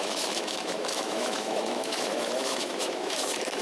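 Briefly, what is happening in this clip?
Plastic banner sheeting crinkling and rustling as it is handled and pulled against a stick frame, in an irregular run of crackles and light knocks.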